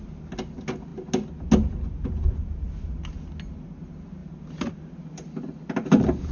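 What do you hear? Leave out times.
Hands handling small parts and wiring on a Jeep's floor around the automatic shifter: irregular light clicks, taps and rustling over a low rumble.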